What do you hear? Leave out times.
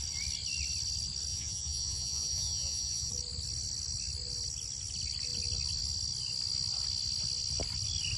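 Steady outdoor chorus of insects trilling in several high-pitched bands, with many short falling chirps over it and a low rumble underneath.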